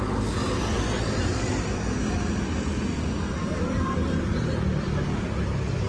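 Steady low rumble of outdoor city street noise with faint voices in it.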